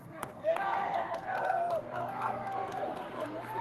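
Several voices shouting and calling out over each other on a soccer pitch, with two sharp knocks in the first half second. A low steady hum comes in about halfway.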